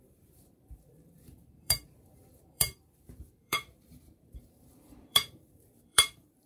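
A steel potato masher clinking against a glass mixing bowl as boiled potatoes are mashed. There are five sharp clinks, each with a brief ring, roughly a second apart, and a softer pair near the end.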